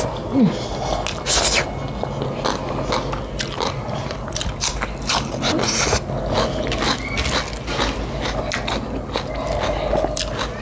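Close-miked chewing of a rice-and-curry meal, with many short wet mouth clicks and small crunches at an uneven pace, and one louder mouth noise less than half a second in.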